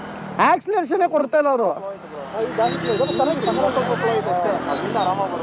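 A motor vehicle's engine running with a steady low hum, under men's voices: one loud voice about half a second in, then several talking over each other.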